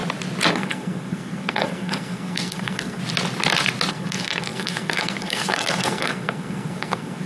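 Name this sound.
plastic packaging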